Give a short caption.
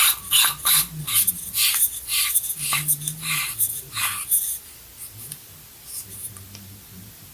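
Thrunite TN42v2 flashlight's aluminium body being twisted apart and back together by hand: two spells of rapid clicking, rasping thread noise, with a knock and a few ringing metallic clinks between them.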